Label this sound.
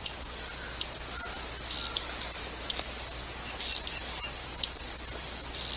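hummingbird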